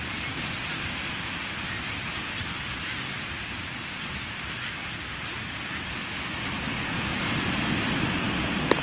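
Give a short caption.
Small sea waves breaking and washing up a sandy beach.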